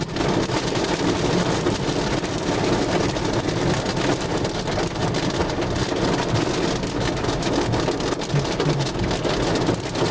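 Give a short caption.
Heavy rain beating steadily on a vehicle, heard from inside, during a tornado-producing thunderstorm.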